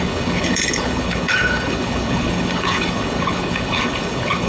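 Coffee being sipped from a ceramic mug, a few small slurping clicks, then one sharp clink with a short ring about one and a half seconds in as the mug or its spoon knocks, and a lighter click near the end. A low steady hum runs underneath.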